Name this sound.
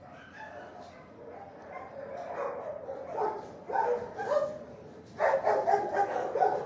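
dog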